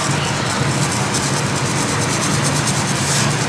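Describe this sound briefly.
Coarse 16-mesh black pepper sprinkled over a raw brisket, the grains falling off a hand onto the meat and cutting board as a faint, steady hiss.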